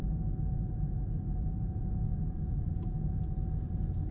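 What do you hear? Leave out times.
2022 Toyota Prius AWD-e on the move: steady low road and tyre rumble.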